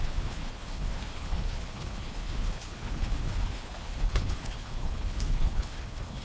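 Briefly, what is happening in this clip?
Wind buffeting the microphone: an uneven low rumble with a hiss over it.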